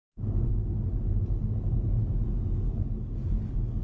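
Steady low rumble of a moving car heard from inside the cabin, road and engine noise, starting abruptly about half a second in.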